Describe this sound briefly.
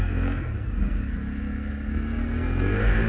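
Can-Am Renegade 1000 ATV's V-twin engine under way, revving up in several throttle bursts and easing off between them.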